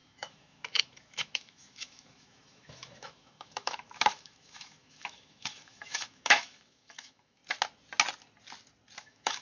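Metal spoon clacking against a plastic food container as raw small sea fish are tossed with a chili-herb paste: irregular sharp knocks, roughly two a second.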